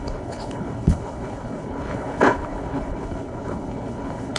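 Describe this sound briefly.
A few light clicks and knocks as a glass crystal-ball lamp is handled on its wooden light-up base.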